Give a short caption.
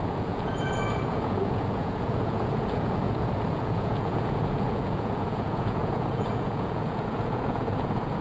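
Steady vehicle rumble.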